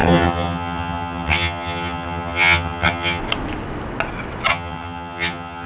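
Metal garlic press crushing a garlic clove: faint, scattered sharp clicks from its hinged handles, with a brief thump about half a second in.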